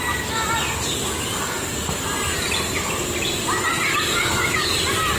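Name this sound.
birds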